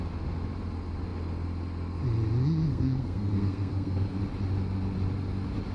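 Motorcycle engine running while riding, with steady wind and road noise. About two seconds in, the engine pitch glides and steps up and down, and it is a little louder from then on.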